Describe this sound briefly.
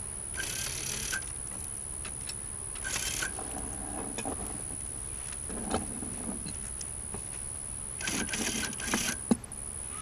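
Honeybees buzzing around a beehive.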